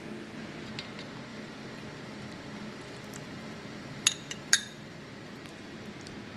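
Tableware clinking: two sharp, ringing clinks about half a second apart with a softer tick between them, over a steady low background hum.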